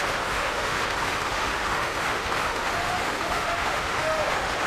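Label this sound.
applause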